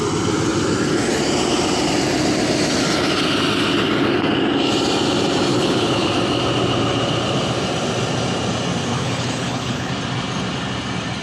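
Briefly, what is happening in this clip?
Diesel-electric locomotive hauling passenger coaches approaches and passes close by at speed.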